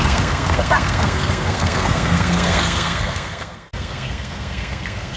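Shallow floodwater running over a paved path: a steady rush of water that fades and cuts off abruptly about three and a half seconds in, followed by a quieter rush.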